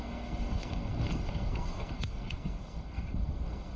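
Outdoor walking ambience: a low, uneven rumble of wind on the microphone, with a single sharp click a little over two seconds in.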